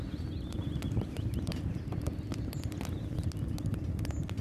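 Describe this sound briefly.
Twigs burning in a small metal box wood stove, crackling and popping throughout over a low steady rumble.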